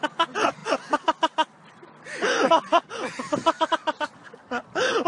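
People laughing hard, in quick ha-ha pulses, broken by a few high rising-and-falling whoops of laughter.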